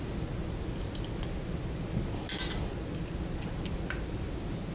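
A few light clicks of a hex screwdriver and small parts as a brushless motor is screwed onto a carbon-fibre drone arm. The loudest is a quick double click about two and a half seconds in.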